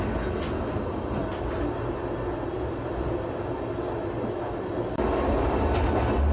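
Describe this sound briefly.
Vintage electric tram running along the track, heard from inside the passenger saloon.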